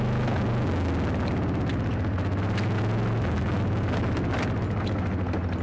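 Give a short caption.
Club Car gas golf cart engine running.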